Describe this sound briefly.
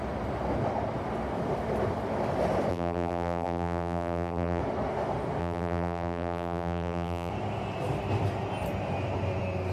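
Running noise inside a JR E235 series electric train's motor car: wheels on rail and body rumble.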